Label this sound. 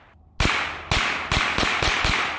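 gunshot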